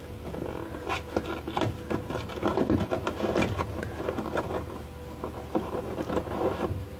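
A kitten rummaging among packets inside a drawer: faint, scattered rustles and light clicks, busiest about two and a half seconds in and again near the end.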